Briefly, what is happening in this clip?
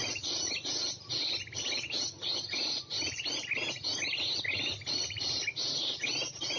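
Small songbirds chirping in a dense, continuous chatter.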